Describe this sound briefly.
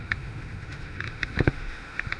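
Sailboat under way at sea: water rushing along the hull and wind buffeting the microphone, with scattered short clicks and knocks from the boat.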